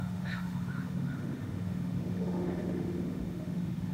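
A steady low hum, like a motor running, with a few faint short bird-like chirps over it.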